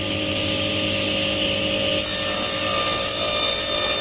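Table saw running steadily, then its blade biting into a pine board about two seconds in and cutting through it, making an angled crosscut.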